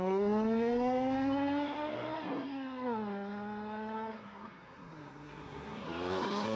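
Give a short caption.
Volkswagen Vento's engine revving up as the car accelerates away.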